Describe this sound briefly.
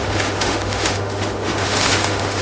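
Clear plastic packaging rustling and crinkling as it is pulled about by hand, in several separate swishes, over a steady low hum.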